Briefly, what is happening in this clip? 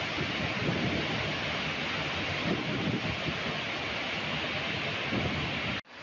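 Waterfall in full spate, overflowing after heavy rain: a steady rush of falling water.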